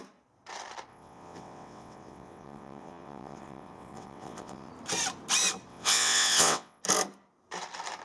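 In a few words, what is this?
circular saw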